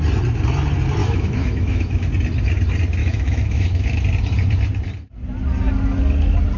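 Pickup truck engines and exhausts running with a steady low rumble as the trucks drive slowly past. The sound drops out sharply for an instant about five seconds in, then the rumble resumes.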